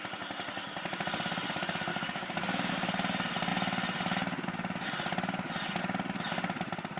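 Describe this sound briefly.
Riding lawn mower's engine running under load, rising and falling in speed several times, with a rapid rattling and knocking over it.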